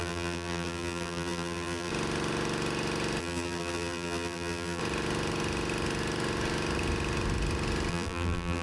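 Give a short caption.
A small petrol engine driving a portable water pump runs steadily.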